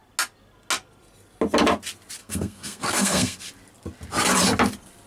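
Two sharp taps of a hammer on the iron of a wooden hand plane, setting the blade deeper. Then several rasping strokes of the wooden plane along a wooden board, the longest near the middle and near the end, with the deep-set blade taking a thick shaving.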